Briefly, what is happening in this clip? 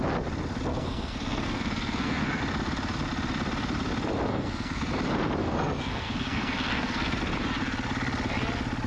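Dirt bike engine running steadily.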